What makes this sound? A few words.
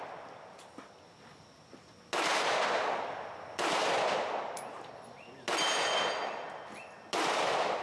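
pistol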